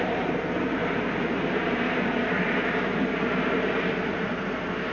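RAF Harrier GR7 hovering, its Rolls-Royce Pegasus vectored-thrust turbofan running with a loud, steady jet noise that swells slightly about halfway through.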